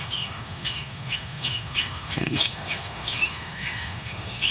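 Outdoor field ambience: a steady high-pitched insect drone with short bird chirps scattered over it.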